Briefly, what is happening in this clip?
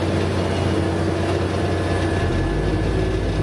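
Vögele asphalt paver running at work.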